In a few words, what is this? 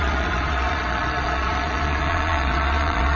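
tractor engine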